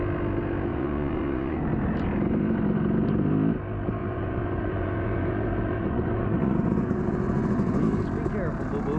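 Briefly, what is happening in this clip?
Dirt bike engine being ridden hard: its pitch climbs and drops back over and over as the throttle is opened and shut.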